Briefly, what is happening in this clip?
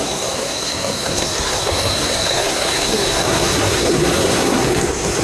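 HO scale Fleischmann electric multiple unit model train running on the track.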